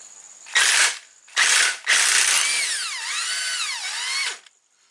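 Earthquake impact wrench hammering on the exhaust VVT phaser bolt of a 2011 Toyota Camry camshaft in three short bursts, then running on for about two seconds with its pitch dipping and rising twice as the trigger is eased.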